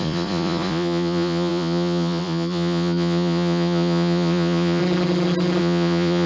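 F450 quadcopter's motors and propellers buzzing steadily in flight, with a brief dip and wobble in pitch about two seconds in before settling again.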